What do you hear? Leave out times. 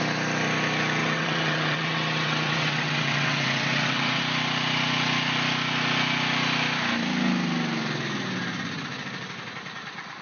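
Briggs & Stratton 11 hp generator engine running steadily on propane through a tri-fuel conversion kit.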